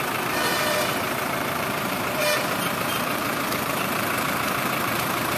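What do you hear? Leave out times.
Tractor diesel engine running steadily behind a PTO-driven wire-rope winch.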